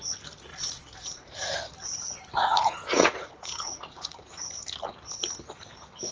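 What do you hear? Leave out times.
Two people eating rice and egg curry with their hands: wet mixing of rice and curry, chewing and lip smacks in short irregular bursts.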